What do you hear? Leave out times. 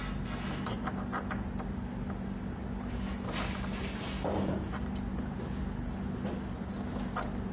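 Small plastic handling sounds from a Cat 6 RJ45 keystone jack being turned in the fingers against a wooden tabletop: light rubbing and a few sharp clicks and taps.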